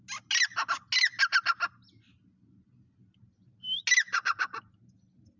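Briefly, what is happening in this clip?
Grey francolin calling.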